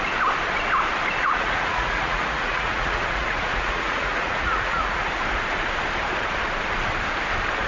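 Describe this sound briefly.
Steady rush of a waterfall and stream.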